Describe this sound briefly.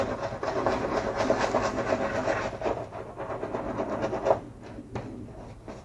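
Silvertip shaving brush scrubbing shave-soap lather into a bearded face.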